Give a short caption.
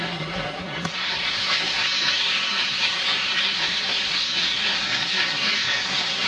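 Steam locomotive working, a steady, loud roar of exhaust and running gear.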